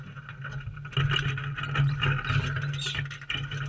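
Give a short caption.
A flock of galahs feeding right up against the microphone: harsh screeching chatter mixed with close pecking, scratching and scuffling.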